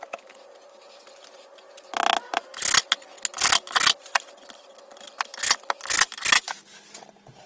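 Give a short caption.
Power tool fastening the glued-up box panels: a run of short sharp bursts.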